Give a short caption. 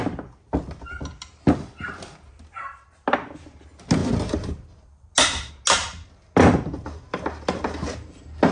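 Hammer striking a steel punch to drive the steel shaft out of a CFMOTO side-by-side's stock A-arm bushing.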